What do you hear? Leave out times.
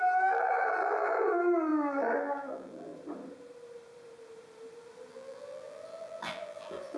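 A giant Alaskan Malamute and a Chihuahua howling in long, wavering, overlapping howls. Under them a siren wails faintly, rising and falling slowly.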